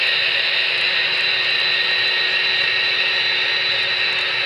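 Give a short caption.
Model diesel locomotive's QSI sound decoder, in an Atlas GP40-2, sounding its horn in two blasts.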